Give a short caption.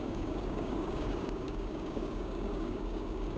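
Steady car cabin noise from the engine and tyres, a low even rumble with a faint engine hum.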